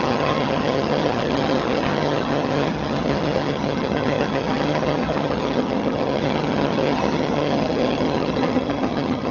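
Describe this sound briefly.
Train passing close by, with a steady rumble and the clickety-clack of its wheels on the rail joints.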